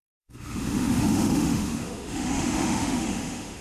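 A low rushing noise that starts half a second in, swells twice and fades toward the end.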